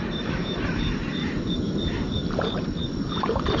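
Night-time dockside ambience: water lapping against the dock under an even hiss, with a thin high chirp repeating about three times a second, typical of an insect, and a few faint clicks near the end.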